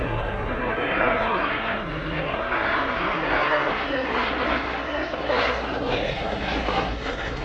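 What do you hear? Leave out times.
Avro Lancaster's four Rolls-Royce Merlin V12 engines and propellers during a low pass.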